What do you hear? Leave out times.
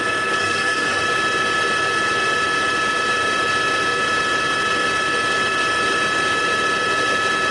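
A helicopter in flight: an even, steady rushing drone with several high whining tones held at a constant pitch.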